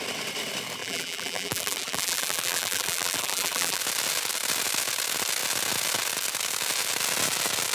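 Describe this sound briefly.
Fox Fireworks 'Ftn Dew' ground fountain burning: a steady, loud hissing spray of sparks full of fine crackling.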